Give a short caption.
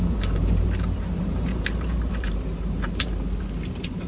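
Close-miked chewing of a crispy chicken sandwich, with frequent sharp crunches and mouth clicks.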